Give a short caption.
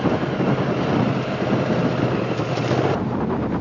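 Motorcycle engine running steadily while riding, with wind noise on the microphone.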